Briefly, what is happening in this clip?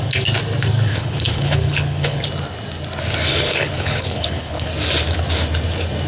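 Close-up eating sounds of a person chewing and slurping instant noodles, with small clicks of plastic chopsticks against the plate.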